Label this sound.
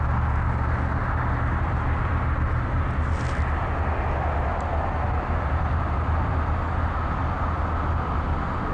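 microphone rumble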